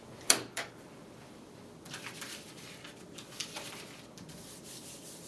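A sheet of paper rustled and rubbed by hand on a wooden tabletop, close to a microphone: a run of faint, uneven rustles from about one and a half seconds in. Two sharp clicks come shortly before it, about half a second in.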